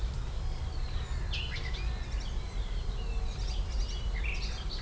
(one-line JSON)
{"title": "Berlin, Tempelhofer Feld - former shooting range, ambience", "date": "2020-06-02 07:00:00", "description": "07:00 Berlin, Tempelhofer Feld", "latitude": "52.48", "longitude": "13.40", "altitude": "44", "timezone": "Europe/Berlin"}